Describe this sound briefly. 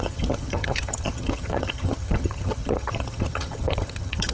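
A person chewing a soft chocolate-coated marshmallow sweet with the mouth closed: a steady run of small, irregular wet clicks and smacks.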